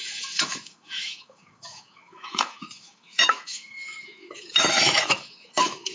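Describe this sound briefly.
A metal camping pot and its lid clattering while a wooden spatula scrapes and knocks fried rice out of the pot into the lid. The sound is irregular sharp knocks and short scrapes.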